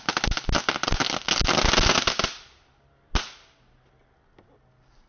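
A small crackling ground firework going off: a dense run of rapid sharp pops that dies out about two and a half seconds in, followed a second later by one louder single pop, then only a few faint ticks.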